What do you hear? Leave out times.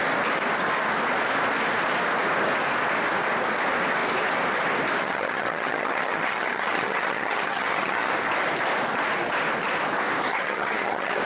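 Audience applauding steadily in a hall: dense, continuous clapping from many hands.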